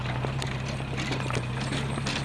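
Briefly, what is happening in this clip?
A pirate-ship float rattling and knocking on its trailer as it is towed, with irregular clacks and knocks over a steady low hum from the moving tow rig.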